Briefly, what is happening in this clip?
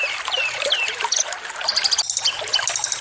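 Songs of assorted small songbirds: rapid chirps, trills and quick up-and-down whistled phrases following one another with short gaps. Under them runs a steady sound of trickling water.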